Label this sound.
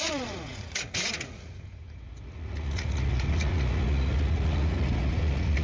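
impact wrench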